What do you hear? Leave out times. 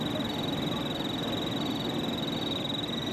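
Fire apparatus engines and pumps running steadily at a structure fire, a loud continuous mechanical din.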